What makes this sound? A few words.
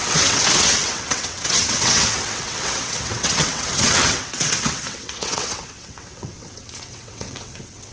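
plastic wrapping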